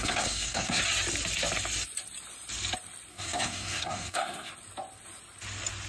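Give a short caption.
Duck meat and greens sizzling in a large metal pot, stirred with a metal ladle that scrapes and knocks against the pot's sides. The stirring comes in two spells.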